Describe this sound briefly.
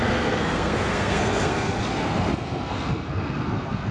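Boeing 737 airliner's twin jet engines passing low overhead on landing approach.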